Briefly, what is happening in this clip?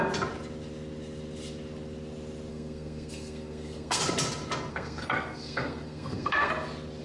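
Steel bar stock and wooden axe handles clanking and knocking against each other as they are shifted in a storage rack, in loose bursts.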